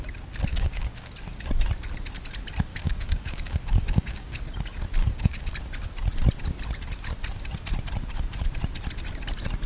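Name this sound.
scissors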